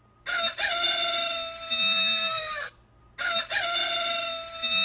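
A rooster crowing twice, the same recorded crow played back to back, each about two and a half seconds long, used as a wake-up call.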